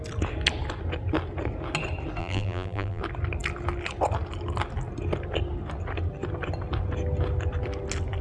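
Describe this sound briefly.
Close-miked chewing and crunching of crisp pan-fried kimbap, with many small wet mouth clicks. Faint karaoke singing carries on in the background.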